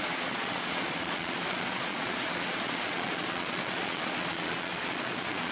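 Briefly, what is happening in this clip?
Waterfall pouring into its plunge pool.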